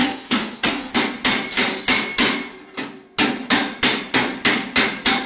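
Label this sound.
chipping hammer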